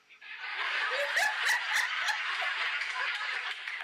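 A live audience laughing and applauding, starting about half a second in, with a woman laughing along close to the microphone.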